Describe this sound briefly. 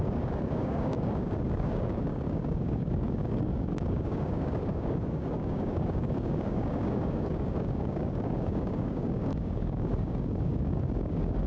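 Wind buffeting the microphone: a steady, low-heavy rush of noise with no let-up, with a few faint clicks.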